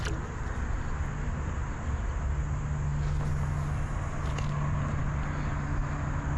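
Summer insects buzzing steadily in the background. A low steady hum comes in about two and a half seconds in, and there are a couple of light clicks.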